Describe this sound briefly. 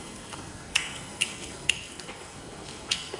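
Close-miked chewing of a fresh rice-paper spring roll with shrimp and pork.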